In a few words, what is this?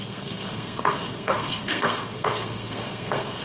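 chalk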